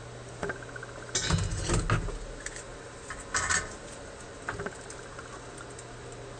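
Small metal hand tools clicking and clattering against each other and the metal chassis as needle-nose pliers work a diode lead onto a terminal and are put down, with two louder clacks about one and a half and three and a half seconds in, over a steady low hum.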